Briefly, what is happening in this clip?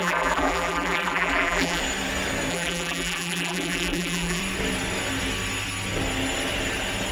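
Spinning weapons of antweight combat robots whining steadily while the robots drive and clash.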